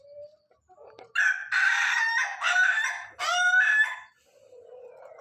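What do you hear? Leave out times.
Chickens clucking softly and low.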